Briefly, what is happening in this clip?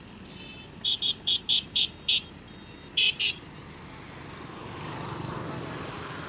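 Highway traffic with heavy trucks passing.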